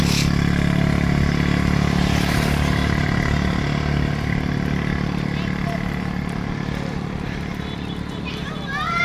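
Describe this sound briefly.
Wind buffeting a phone's microphone while riding a bicycle along a road.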